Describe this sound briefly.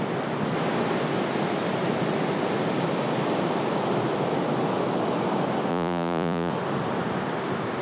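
Sea surf washing onto a pebble beach, a steady rush of waves with no break.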